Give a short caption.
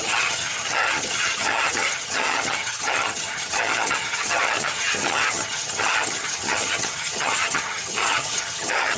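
A cow being milked by hand: jets of milk squirt into a plastic bucket.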